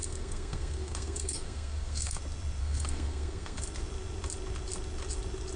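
Small, scattered clicks and crunches as steel combination pliers grip and wiggle the ceramic end of a thermal fuse, crushing the ceramic. Under them runs a faint steady hum.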